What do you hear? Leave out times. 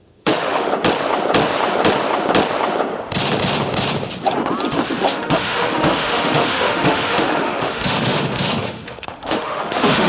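Sustained revolver gunfire in a shootout.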